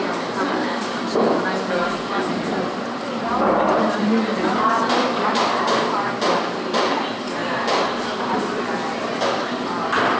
Element 93 Cafe is a food service option for the SUNY New Paltz community. The recording was taken using a Snowball condenser microphone and edited using Garage Band on a MacBook Pro. The recording was taken during a busy time of day